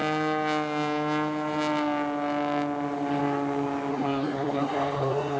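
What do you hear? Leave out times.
Aerobatic propeller plane's piston engine and propeller droning steadily overhead, the pitch sliding slowly down as it dives.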